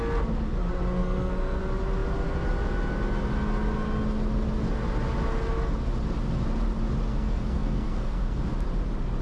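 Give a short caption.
R53 Mini Cooper S's supercharged 1.6-litre four-cylinder engine heard from inside the cabin, driven hard on track. The engine rises in pitch under acceleration.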